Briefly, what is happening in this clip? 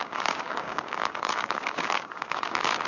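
Mountain bike rolling fast over a loose dirt and gravel trail: steady tyre noise on the ground, with frequent clicks and knocks as the bike rattles over the bumps.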